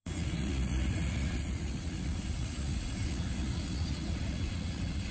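Train passing slowly at close range: a steady low rumble of wheels on rail that holds level.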